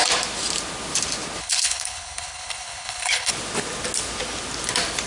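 Pliers working a small steel wire clip onto a bolt: a handful of sharp metallic clicks and ticks at uneven intervals.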